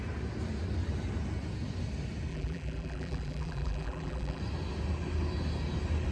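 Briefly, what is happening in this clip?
Freight cars of a long mixed freight train (boxcars, covered hoppers and tank cars) rolling past close by: a steady rumble and rattle of steel wheels on the rails.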